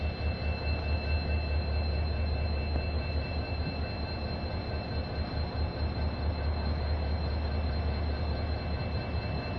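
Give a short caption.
WAP-4 electric locomotive hauling a passenger train as it pulls slowly out. A steady low hum runs under two steady high-pitched whines, with the rumble of the wheels on the track.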